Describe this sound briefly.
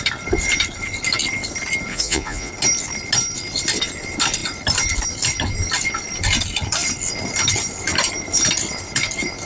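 Hoofbeats of a pair of harnessed ponies on a snow-packed road, with the harness jingling steadily and a low rumble of the vehicle moving under them.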